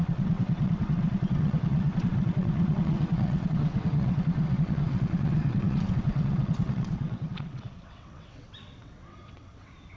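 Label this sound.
vehicle engine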